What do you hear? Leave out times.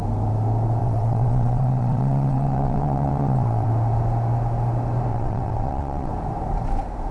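Steady road and tyre rumble inside the cabin of a Kia Optima Plug-in Hybrid under way.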